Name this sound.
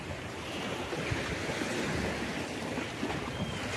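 ocean waves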